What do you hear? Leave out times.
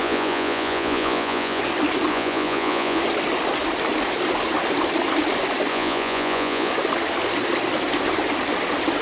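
Waterfall: a steady, dense rush of falling water.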